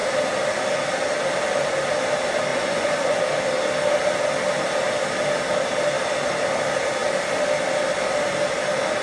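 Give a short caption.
Gas forge burner running with a steady, even rushing noise and a constant hum, unchanged while a titanium piece is heated in the flame.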